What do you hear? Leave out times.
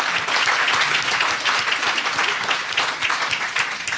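Audience applauding.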